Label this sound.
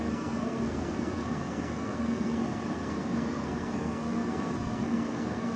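ventilation fan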